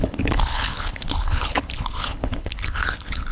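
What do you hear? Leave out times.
Close-miked crunching and chewing of yugwa, Korean fried glutinous-rice sweets coated in puffed rice.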